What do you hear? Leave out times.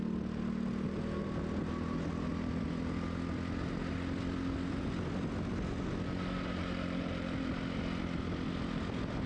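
Rental go-kart engine running hard, heard from on board the kart, its revs climbing along the straights and dropping back into the corners, with a couple of brief lifts off the throttle.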